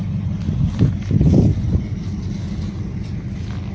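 Low, uneven outdoor rumble that swells briefly about one and a half seconds in.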